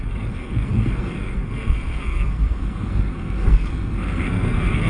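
Wind rumbling on the microphone of a camera moving down a ski slope at speed, over a steady hiss of snow sliding under the rider.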